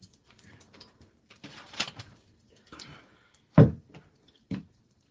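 Thick kimchi pancake batter being stirred in a glass mixing bowl with a wooden spatula, giving small wet clicks and scrapes. A loud dull thump comes just before three and a half seconds in, and a smaller one about a second later.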